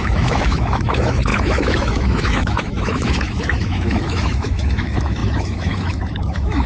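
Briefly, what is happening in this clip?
Water splashing and sloshing as a pug wades and paddles through a shallow pool, with many short irregular splashes, over a steady low rumble.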